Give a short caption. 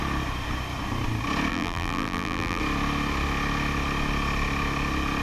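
Dirt bike engine running on an off-road trail, its pitch rising and falling as the throttle is worked, with a few brief louder knocks along the way.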